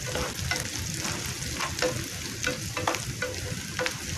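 Peanuts, chopped onion and garlic sizzling in oil in a nonstick frying pan as they are stirred, with scattered small clicks of the spatula and peanuts against the pan. They are being fried until reddish.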